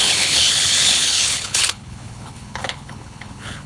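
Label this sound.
drill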